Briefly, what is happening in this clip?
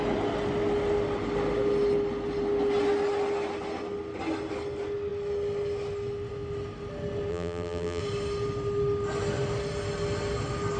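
Kereta Ukur Ciremai track-recording railcar arriving and rolling past.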